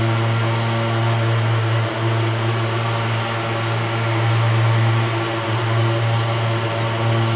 Sprayed with disinfectant, Disused railway factory
Zoom H2n MS + XY